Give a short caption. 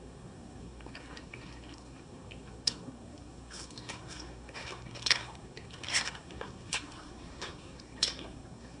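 Close-miked chewing of a burger and fries: soft wet mouth clicks and small crunches throughout.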